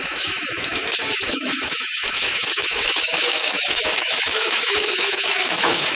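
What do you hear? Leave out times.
Wo, a black-lentil patty topped with egg, frying in a flat pan.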